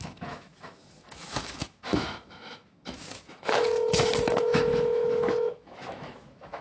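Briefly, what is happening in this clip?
Telephone ringback tone on a phone line, heard by the caller while the far end rings.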